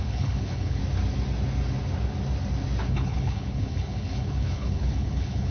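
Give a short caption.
A spatula scraping and knocking against a frying pan as vegetables are stir-fried.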